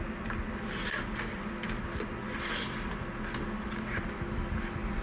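Scattered light clicks and rustles over a steady low hum, with one sharper click about a second in.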